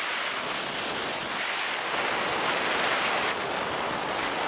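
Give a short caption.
Wind rushing over a car-mounted camera's microphone, mixed with road noise as the car drives along a highway.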